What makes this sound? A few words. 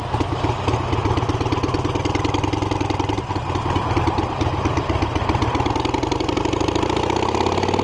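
motorcycle engine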